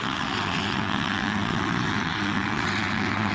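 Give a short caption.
New Holland self-propelled forage harvester at work chopping grass, its engine and chopping drum making a loud, steady drone mixed with the engines of the tractors pulling silage trailers alongside. The sound changes abruptly several times where takes are spliced together.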